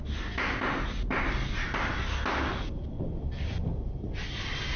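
Chalk writing on a blackboard: an irregular series of short scratchy strokes as figures and words are written.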